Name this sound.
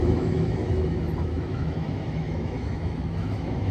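freight train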